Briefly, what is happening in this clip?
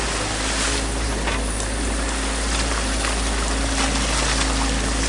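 New Holland mini excavator's diesel engine running steadily as its bucket works in the stream, with scattered sharp knocks of the bucket against stones and dam debris. Stream water splashes and flows underneath.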